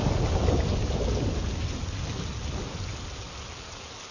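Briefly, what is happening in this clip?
A long roll of thunder over steady rain.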